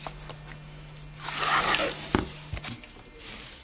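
Handling noise: a short rustling scrape and a couple of light clicks as a small cardboard-and-wood model tram is moved about on a table, over a low steady hum that stops about three seconds in.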